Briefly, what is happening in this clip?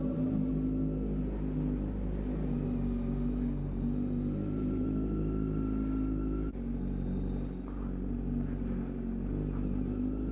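Kawasaki Z900's inline-four engine running steadily at low revs while the motorcycle is ridden slowly, with small changes in pitch as the throttle is worked.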